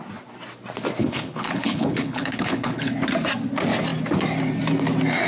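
York gas furnace starting up on a call for heat: a steady motor hum comes in about half a second in and grows, the draft inducer running before ignition, with many irregular clicks and knocks over it.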